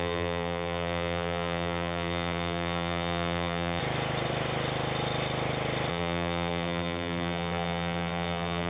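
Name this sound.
riding mower engine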